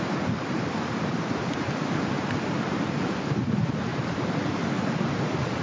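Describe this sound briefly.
Rushing water of a small mountain creek tumbling over a waterfall and cascade: a steady, even rush.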